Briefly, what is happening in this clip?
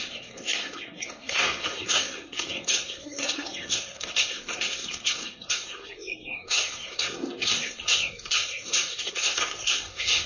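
Grey francolin pecking at papaya held in the fingers.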